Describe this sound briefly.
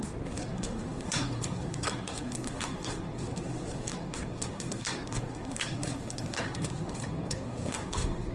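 A tarot deck being shuffled by hand: an irregular run of small card clicks and flicks.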